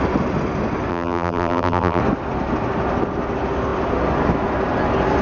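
A column of eight-wheeled BTR-80 armoured personnel carriers driving past, their diesel engines and tyres making a steady, dense noise with a constant low hum.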